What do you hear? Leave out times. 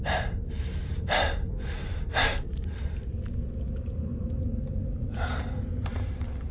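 A person panting hard.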